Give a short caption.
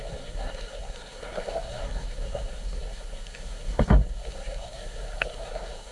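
Muffled underwater sound picked up by a snorkeller's camera held below the surface: a steady low rumble of moving water.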